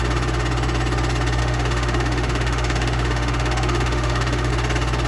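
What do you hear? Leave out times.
Steady mechanical whir and hum of a home-movie film projector running, with constant hiss and no change throughout.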